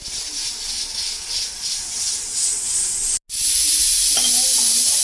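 Steam hissing steadily from the weight valve of an aluminium pressure cooker cooking under pressure on a high flame. The hiss breaks off for a moment about two-thirds of the way through and comes back louder.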